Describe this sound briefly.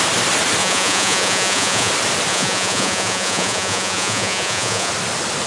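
Rushing white water of a mountain stream and waterfall: a loud, steady wash of noise that swells and eases gently.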